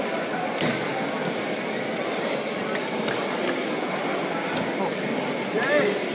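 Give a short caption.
Indistinct crowd chatter and voices echoing in a large hall, a steady din throughout.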